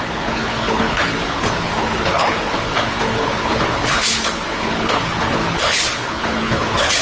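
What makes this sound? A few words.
air tool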